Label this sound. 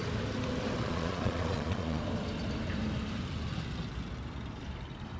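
vehicle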